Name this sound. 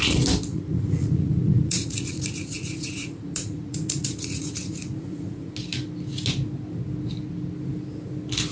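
plastic toys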